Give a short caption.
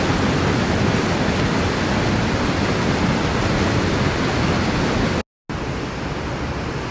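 Big Niagara Falls' white water pouring over rock ledges: a steady, even rushing.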